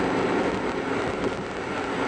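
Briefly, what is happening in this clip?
A car driving on a road: steady engine and tyre noise.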